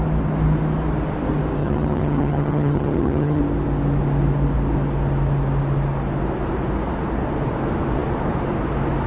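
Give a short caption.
Boeing 747-400 freighter landing: steady jet-engine noise.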